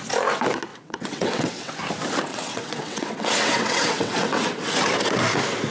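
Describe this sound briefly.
Cardboard toy packaging being opened and a clear plastic blister tray slid out.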